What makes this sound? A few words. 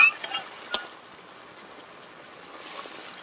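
water pouring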